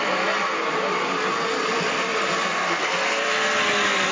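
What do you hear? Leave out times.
Formula D drift cars at full throttle through a corner, their engines revving up and down over and over, with tires screeching as they slide.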